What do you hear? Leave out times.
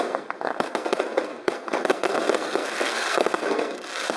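Fireworks display: a rapid, continuous barrage of bangs and crackling from bursting shells.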